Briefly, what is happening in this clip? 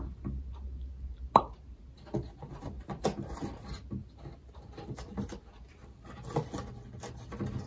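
Congo African grey parrot biting and tearing at a cardboard tissue box.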